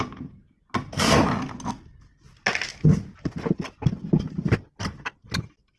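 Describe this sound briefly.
Metal parts of a spring balancer being handled and worked with hand tools: scattered clinks, knocks and scrapes.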